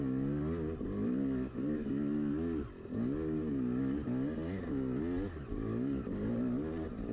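Yamaha YZ250X 250cc two-stroke dirt bike engine under the rider, revving up and down over and over as the throttle is worked while riding, its pitch rising and falling about once a second.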